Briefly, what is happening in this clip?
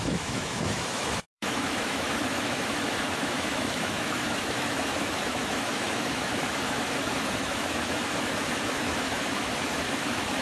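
Steady rush and splash of a shallow woodland stream running over low rock ledges in small cascades.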